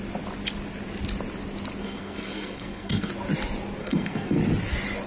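A person drinking a peg of whisky neat: a few gulps and a breath out between about three and five seconds in, with some faint clicks before them.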